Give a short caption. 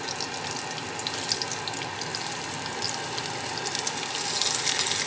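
Fish pieces sizzling in hot oil in a non-stick frying pan, a loud steady hiss.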